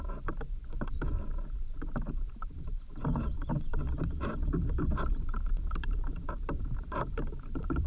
Lithuania, Karveliskis, contact with reed
contact microphones on a single reed
5 July, 14:45